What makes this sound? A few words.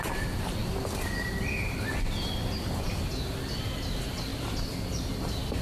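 birds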